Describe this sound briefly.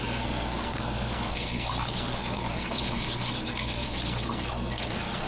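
Kitchen tap running steadily into a stainless-steel bowl while raw crabs are scrubbed with a brush under the stream, with small clicks of shell and brush.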